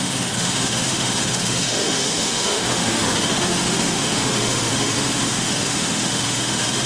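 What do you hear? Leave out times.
Yamaha Jog scooter's 50cc two-stroke engine running with its air filter off.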